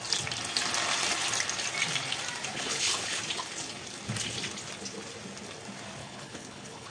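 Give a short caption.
Urad dal vada batter frying in hot oil in a pan.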